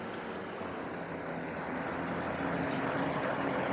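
A motor vehicle's engine running with road noise, growing gradually louder as it comes closer.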